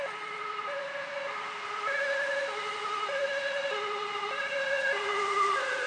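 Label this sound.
ambulance siren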